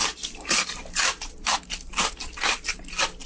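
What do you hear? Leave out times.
A mouthful of crispy fried chicken nugget chewed close to the microphone.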